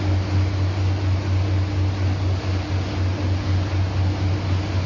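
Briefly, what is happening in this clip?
Tour boat's engine droning steadily with a low, fast throb, over the rushing of the churning wake and wind on the microphone.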